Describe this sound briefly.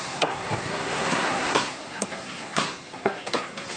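A large knife cutting and chopping through a fish on a wooden chopping block: scattered sharp knocks and scraping of the blade against the block.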